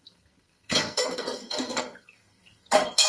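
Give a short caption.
A metal spoon clattering and scraping against a steel cooking pot while the chutney is stirred and checked.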